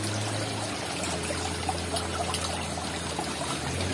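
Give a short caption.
Water trickling steadily along a narrow earthen irrigation ditch.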